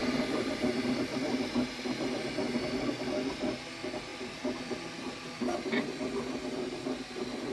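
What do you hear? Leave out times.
Ultimaker 2 3D printer printing in PLA: its stepper motors whine and warble as the print head darts back and forth, the pitch jumping with every short move.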